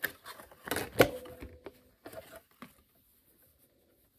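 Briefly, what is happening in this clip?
Cotton fabric rustling as it is handled and repositioned at a sewing machine.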